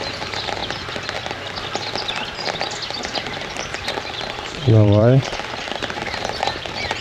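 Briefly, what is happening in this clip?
Rain falling steadily on a pond's surface, a dense even patter of drops.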